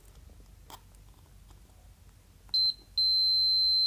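Multimeter continuity tester: a few faint probe clicks, then a short high beep about two and a half seconds in, then a steady unbroken beep from about three seconds. The steady tone marks solid electrical contact through the bare aluminium of a freshly ground countersunk hole.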